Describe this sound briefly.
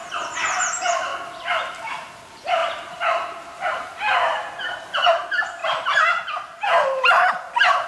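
A pack of beagles baying on the track of a hare, many voices overlapping, growing steadily louder as the hounds close in on the scent line.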